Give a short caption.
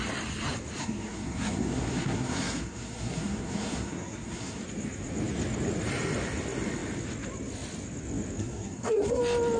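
Scattered short vocal outbursts, grunts or shouts, over a quiet background with a steady high whine.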